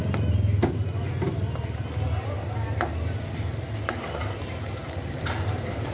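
Chopped onions sizzling as they fry in hot oil in a deep pan, with a ladle stirring and scraping against the pan in several sharp clicks. A steady low rumble runs underneath.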